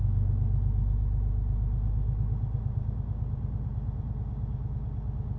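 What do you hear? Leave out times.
Semi-truck diesel engine idling, heard inside the cab, while its air compressor builds brake air pressure toward 120 psi.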